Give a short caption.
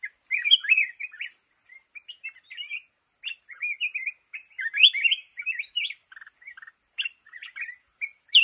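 Black-crested bulbul singing.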